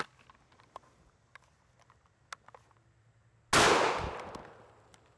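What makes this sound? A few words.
shotgun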